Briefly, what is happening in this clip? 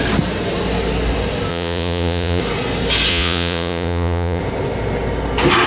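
Metro-North M7 railcar toilet flushing with several short hissing bursts of rinse water and air.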